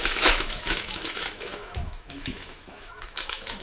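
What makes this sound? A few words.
foil wrapper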